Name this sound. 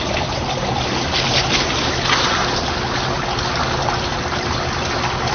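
background noise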